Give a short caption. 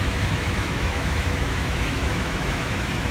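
Steady rushing background noise with a heavy low rumble and no distinct events.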